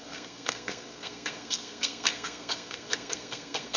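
Fan brush heavily loaded with oil paint stroking upward against a canvas: an irregular run of short scratchy strokes, a few a second.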